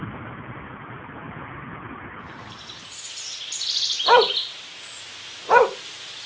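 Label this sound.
dog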